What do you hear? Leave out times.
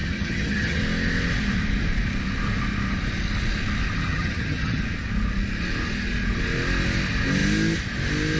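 ATV engine running under way, its revs rising and falling a few times.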